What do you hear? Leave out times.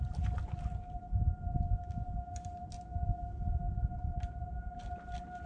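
A steady, unwavering high tone sounds throughout over a loud low rumble.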